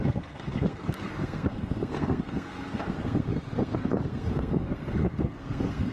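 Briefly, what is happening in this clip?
Large CAT 385C hydraulic excavator's diesel engine running under load as it digs into broken rock, with irregular knocks, all heavily buffeted by wind on the microphone.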